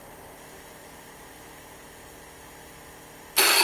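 A gap between DVD trailers: a faint steady hum for about three and a half seconds. Near the end the next trailer's soundtrack cuts in suddenly with a loud, noisy sound.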